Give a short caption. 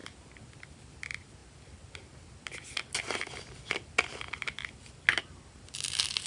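Close-up handling of plastic containers. Scattered clicks and crackles come from a plastic toy capsule being twisted open.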